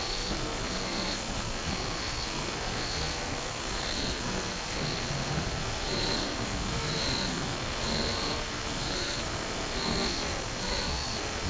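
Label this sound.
eagle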